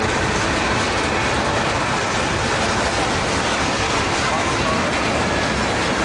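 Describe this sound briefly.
A freight train's boxcars rolling past at close range: a steady, loud rumble and clatter of steel wheels on the rails.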